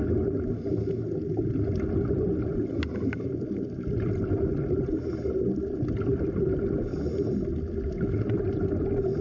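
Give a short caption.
Underwater ambience picked up through a waterproof camera housing: a steady, loud low rumble of water noise.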